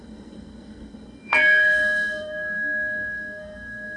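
A metal singing bowl struck once about one and a half seconds in, ringing on with a wavering tone of several pitches that slowly fades.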